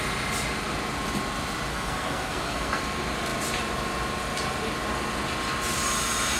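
R46 subway car standing at a station platform: a steady rumble and hum, with a faint steady whine that stops about five and a half seconds in.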